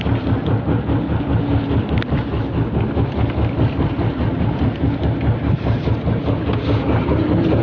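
Fishing boat's engine running steadily with a rapid low pulsing.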